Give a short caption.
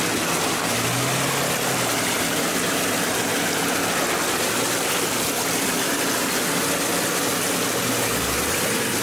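Off-road 4x4's engine running at low revs as it crawls up a rocky stream bed, its pitch rising and falling slightly.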